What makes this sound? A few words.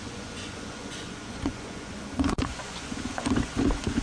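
thumps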